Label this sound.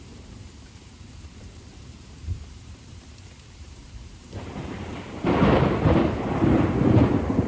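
thunder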